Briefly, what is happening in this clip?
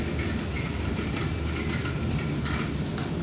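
Small geared DC motors of a wheeled robot running as it drives across a hard tiled floor.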